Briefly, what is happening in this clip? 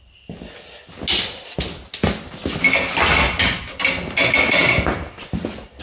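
Front suspension of a car being jacked up through its travel.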